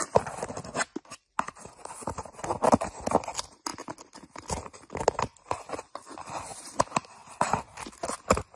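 Paper or thin cardboard crinkling, scraping and tearing as a cat paws and bites at a hole in it: an irregular run of crackles and scratches with sharp clicks, pausing briefly about one and a half seconds in.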